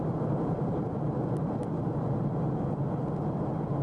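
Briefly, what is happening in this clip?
Steady cabin roar of a Boeing 747SP in flight: turbofan engine and airflow noise heard from a window seat.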